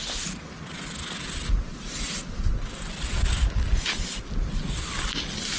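Soft rustling of a hand stroking and rubbing an orange cat's head and fur close to the microphone, with a few low bumps and one short sharp click near the end.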